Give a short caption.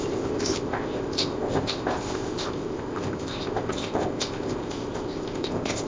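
Irregular small clicks and crackles of a knife blade working under dried piped icing and the thin plastic sheet it is being lifted from, over a steady hum.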